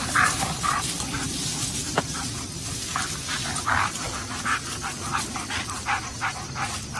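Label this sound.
dog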